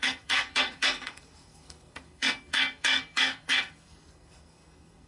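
Wrench clinking sharply on a nut at the oil pump of a Continental Z129 tractor engine as it is turned in short strokes: a run of about five ringing metallic clicks, roughly three a second, a pause, then another run of about five.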